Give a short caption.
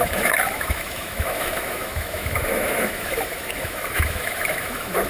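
Muffled underwater sound picked up by a submerged GoPro: a steady wash of water movement with a few sharp knocks.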